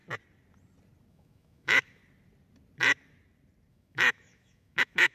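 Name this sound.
duck call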